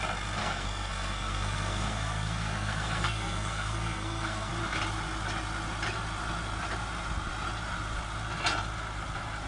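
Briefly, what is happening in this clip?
Farm tractor's diesel engine running steadily under load as it pulls a tillage implement through dry, cloddy soil.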